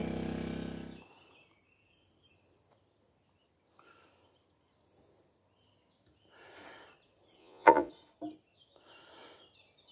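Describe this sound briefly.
Small petrol engine, most likely the portable generator, running steadily at a constant speed.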